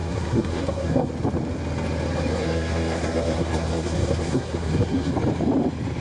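Crawler rice combine harvester running while harvesting: a steady low engine hum with a rough, clattering mechanical noise over it.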